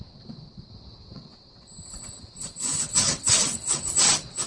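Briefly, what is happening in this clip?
Cordless drill-driver run in a series of short spurts with a thin high motor whine, driving screws into an ATV transmission case.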